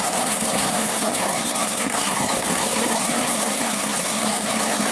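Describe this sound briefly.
Chevrolet 454 big-block V8 on an engine run stand, idling through short open exhaust pipes.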